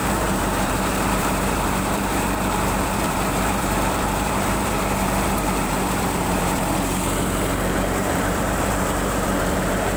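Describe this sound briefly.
Tractor-driven wheat thresher running while threshing, a loud steady mechanical din with an engine hum.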